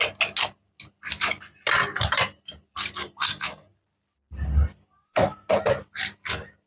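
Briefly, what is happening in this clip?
Plastic toy fruit pieces being handled, knocked together and pulled apart by hand: a run of irregular clicks, taps and short rasps.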